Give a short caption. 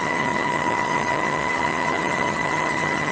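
Steady engine noise heard from inside the aircraft doing the filming: an even rush with a constant high whine.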